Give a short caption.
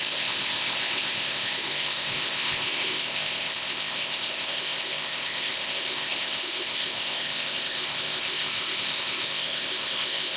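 Water running into the tub of a 1962 RCA Whirlpool LJA70 washing machine, a steady rush that does not change.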